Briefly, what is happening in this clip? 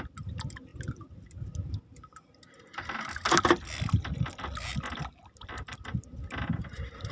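Large spinning reel cranked under heavy load against a big fish, giving a run of clicks and knocks from the reel, with water lapping at the boat.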